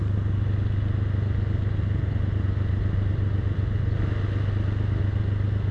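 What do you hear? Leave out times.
Honda Rebel 500's parallel-twin engine running steadily at a low, even pace as the motorcycle rolls slowly downhill.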